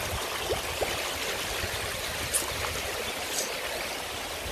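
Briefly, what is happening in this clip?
Shallow mountain stream flowing steadily over rocks and boulders.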